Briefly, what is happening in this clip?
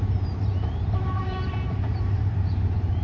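Diesel locomotive approaching.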